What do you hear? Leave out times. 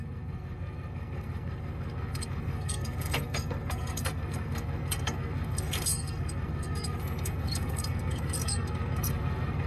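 Tow truck's engine running steadily with an even low rumble, growing gradually louder, as it drives the hydraulic wheel-lift to set the car down. A few sharp metallic clicks come over it.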